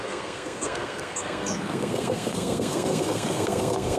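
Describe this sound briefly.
Old wooden barrel rolled on its side over snow-covered ground.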